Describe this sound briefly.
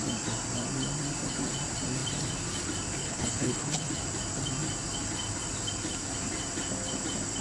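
Insects chirping steadily: a continuous high-pitched buzz with a fast, evenly repeating chirp beneath it, and a few faint clicks and rustles.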